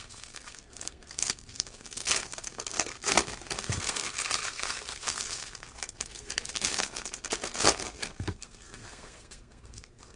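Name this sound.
card pack wrapper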